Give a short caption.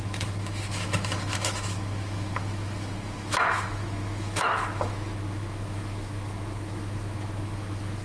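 Kitchen knife slicing kumquats on a wooden cutting board.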